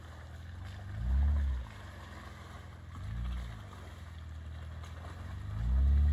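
Honda Ridgeline's V6 engine crawling through mud, its revs rising and falling three times, the first and last rises the loudest.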